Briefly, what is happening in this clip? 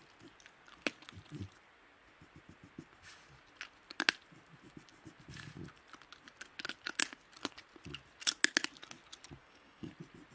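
Tasmanian devils feeding on a carcass: powerful jaws crunching and cracking bone and tearing at flesh.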